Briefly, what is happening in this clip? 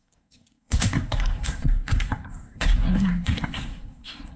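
Typing on a computer keyboard.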